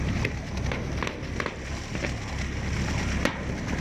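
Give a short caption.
Fireworks display: a run of bangs and crackles from shells bursting at a distance, over a steady low rumble.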